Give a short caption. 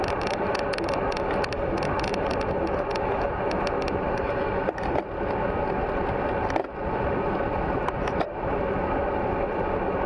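Steady rush of wind and road noise from a bicycle ride, picked up by a GoPro Hero3 mounted on the bike.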